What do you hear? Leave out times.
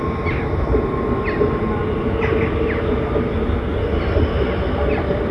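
NS Sprinter Lighttrain (SLT) electric train receding from the platform.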